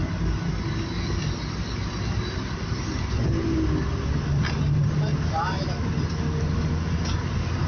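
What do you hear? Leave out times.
Engine and road noise of a moving vehicle heard from inside the cabin: a steady low drone that swells a couple of times over a haze of tyre and traffic noise.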